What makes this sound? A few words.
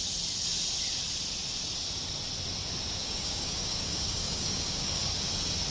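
cicada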